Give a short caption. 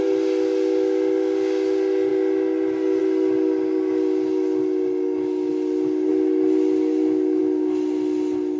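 Steam locomotive's chime whistle, Tweetsie Railroad's narrow-gauge Engine 190, blowing one long chord of several tones.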